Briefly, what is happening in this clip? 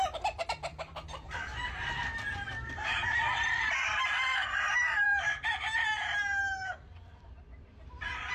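Gamefowl roosters in pens crowing, crow after crow, some overlapping.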